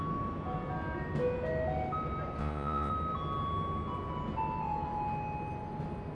Rende 2nd Rd., Bade Dist. - Clear trash time
Clear trash time, Garbage truck arrived, traffic sound, Zoom H2n MS+XY+ Spatial audio
Bade District, Taoyuan City, Taiwan, 28 November 2017